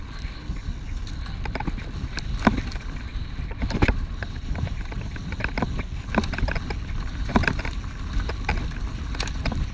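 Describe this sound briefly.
Mountain bike ridden fast over a dirt forest trail: a steady rumble of tyres and wind on the microphone.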